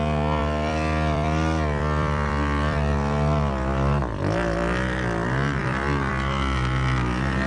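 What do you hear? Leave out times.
Motorcycle engine running while the bike is ridden through river water deep enough to reach the engine.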